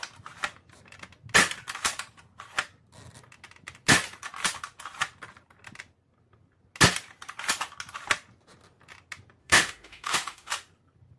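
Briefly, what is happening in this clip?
Spring-powered Nerf Longshot blaster with a Jet Blaster Omni Kit firing foam darts through a chronograph.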